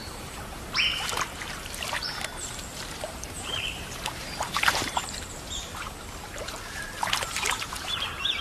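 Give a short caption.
Water splashing and dripping in irregular bursts as a platypus caught in a mesh net is handled, with short high chirps scattered through.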